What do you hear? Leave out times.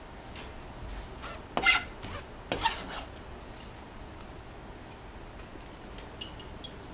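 Kitchen clatter while preparing napa cabbage.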